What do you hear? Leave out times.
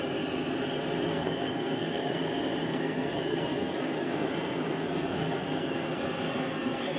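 Gas torch flame burning with a steady hiss, heating a brass traction-engine oiler top to silver-solder it.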